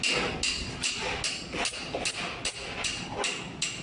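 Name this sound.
hammer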